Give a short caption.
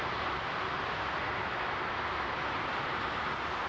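Airbus A320's two IAE V2500 turbofan engines running steadily at taxi power, a continuous jet roar with a faint whine.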